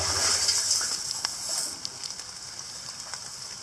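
A 500 lb magnet on a rope going down a narrow concrete-lined well: a loud low pulsing rumble for about the first second, then a few sharp knocks as it descends.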